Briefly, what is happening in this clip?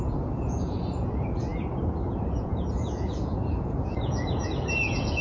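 Wild songbirds chirping and singing: many short, high chirps, some falling in pitch, over a low, steady background rumble.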